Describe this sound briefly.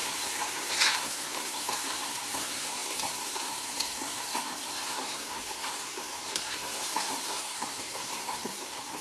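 Diced potatoes sizzling in a hot oiled pan.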